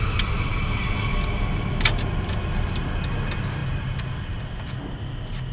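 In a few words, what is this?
vehicle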